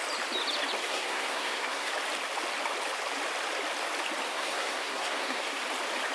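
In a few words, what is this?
stream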